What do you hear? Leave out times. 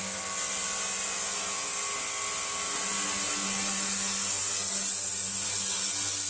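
Pressure washer running steadily, its motor humming under the loud hiss of the high-pressure water jet spraying onto seatbelt webbing.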